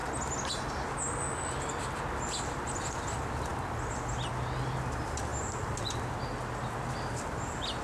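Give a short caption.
Small songbirds giving short, high chirps and ticks scattered throughout, over a steady outdoor hiss.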